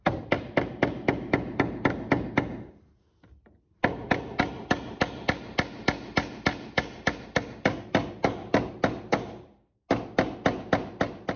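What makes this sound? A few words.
hammer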